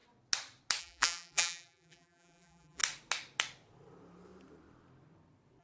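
A series of sharp taps in a small room: a light one, then four loud ones about a third of a second apart, then three more a second and a half later, each with a short ringing tail.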